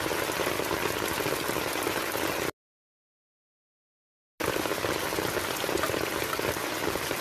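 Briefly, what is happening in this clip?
Heavy rain pouring onto a river's surface: a steady, dense hiss.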